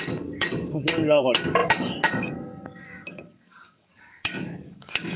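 Hammer blows ringing on steel as the king pin is driven out of a Swaraj tractor's front axle: a run of sharp strikes about two a second, a pause, then two more blows near the end.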